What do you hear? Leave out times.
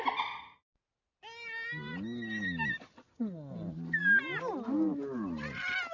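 Spotted hyenas calling.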